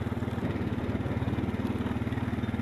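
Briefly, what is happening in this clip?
Quad bike (ATV) engine running steadily while being ridden across rough pasture.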